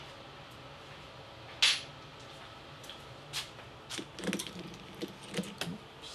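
Scattered light metallic clicks and knocks of hand tools and screws being handled at a door lock, with one sharper click about one and a half seconds in and a quick run of clicks a couple of seconds later.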